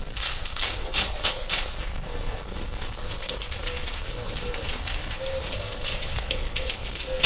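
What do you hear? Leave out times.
Hand ratchet wrench clicking in quick runs with short pauses, as the muffler mounting bolts are turned.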